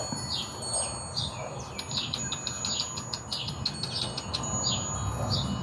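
A small bird chirping over and over, faint: short falling chirps, about two a second, with a few light clicks in the middle.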